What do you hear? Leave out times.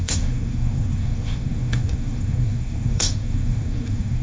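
Plastic surprise-egg capsule being twisted and pried at by hand, its halves giving sharp plastic clicks.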